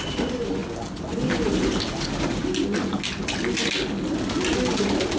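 Domestic pigeons cooing: a low, wavering, overlapping murmur from several birds, with a few short sharp clicks.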